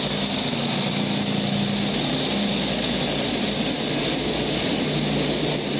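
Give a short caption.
Diesel multiple-unit commuter train running along an underground station platform.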